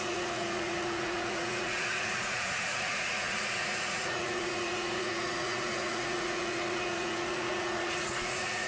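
Vacuum cleaner running steadily, its motor whine holding one pitch over a hiss of rushing air, as it sucks broken-off thread sealant out of the oil pressure fitting hole in an engine block.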